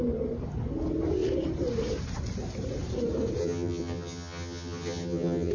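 Domestic pigeons cooing, a string of soft, low, rolling coos one after another.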